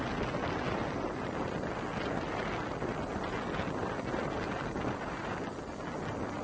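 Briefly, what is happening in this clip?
Wind buffeting a bicycle-mounted camera's microphone at road-cycling speed, around 40 km/h.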